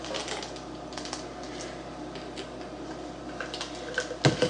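Plastic vitamin bottles being handled, with small scattered clicks and rattles and one louder knock about four seconds in.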